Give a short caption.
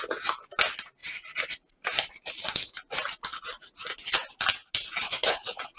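Origami paper being folded and shaped by hand: crinkling and rustling with sharp crackles as the paper is creased and pinched. The sound comes in irregular spurts with short gaps.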